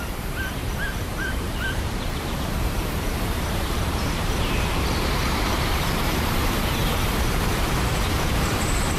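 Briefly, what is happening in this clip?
Outdoor nature ambience fading in.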